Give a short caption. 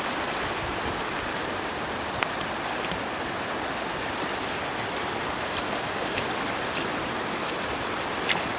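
Shallow seawater at the shoreline, steadily washing and sloshing around a fisherman's legs and a stake net as he scoops out the catch.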